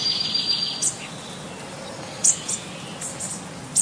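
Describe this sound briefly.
Bird chirps and calls repeating in a loop.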